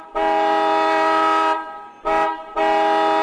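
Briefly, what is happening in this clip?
Car horn honked in a pattern: a short toot.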